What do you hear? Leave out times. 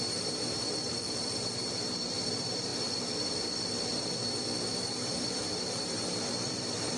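The four turboprop engines of an Ilyushin Il-38 running as it taxis: a loud, steady, high-pitched whine over a broad rushing noise.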